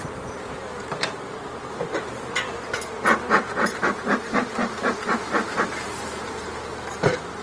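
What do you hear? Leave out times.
Honeybees buzzing steadily around an open hive.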